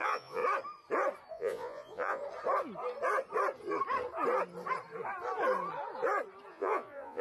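Several Alaskan husky sled dogs barking and yipping over one another in a continuous chorus of short calls, some sliding down in pitch into whines.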